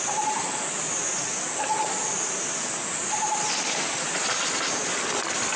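Steady high-pitched insect drone, with a short hooting call repeated about every second and a half. From about two-thirds of the way in there is light rustling in dry leaves and one sharp click.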